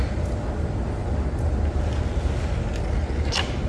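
A knife cutting through a soft, wet clay slab on a work table, heard as two short faint scrapes, one at the start and one near the end, over a steady low hum.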